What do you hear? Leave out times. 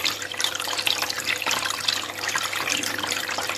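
Aquarium water trickling and bubbling steadily, a faint even stream of small splashes, with a thin steady hum underneath.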